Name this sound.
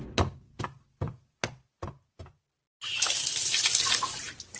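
tap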